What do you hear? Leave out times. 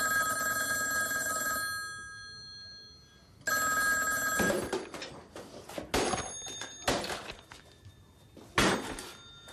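A telephone ringing.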